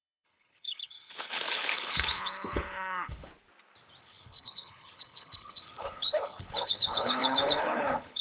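Cow mooing twice, one long moo about two seconds in and another near the end, with small birds chirping and trilling in between.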